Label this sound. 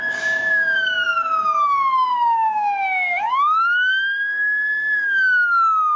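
siren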